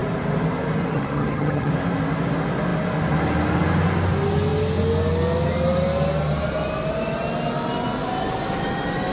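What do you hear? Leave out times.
Helicopter engine and main rotor running, heard from inside the cabin.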